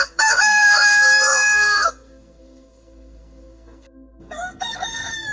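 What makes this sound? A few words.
rooster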